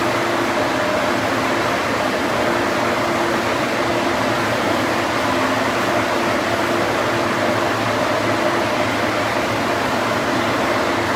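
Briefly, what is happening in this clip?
Steady machine drone in a chassis-dyno room, with a few constant hums and no change in pitch or level: no rev run is under way.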